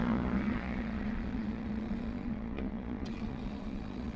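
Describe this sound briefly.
Bicycles rolling along a paved path with a steady hum from knobby tyres on tarmac, drifting slightly in pitch with speed.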